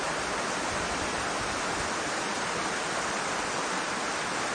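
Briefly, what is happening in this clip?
Steady rush of a shallow rocky river, water running over stones in riffles.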